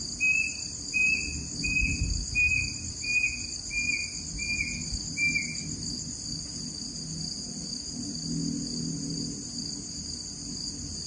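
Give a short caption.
Crickets chirring steadily.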